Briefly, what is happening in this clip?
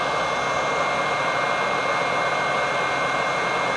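A few handling clicks and knocks.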